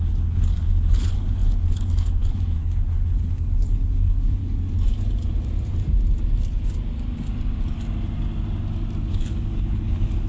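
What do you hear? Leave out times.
Tofaş Doğan car driving, heard from inside the cabin: a steady low engine drone with frequent short rattles and knocks from the car's interior.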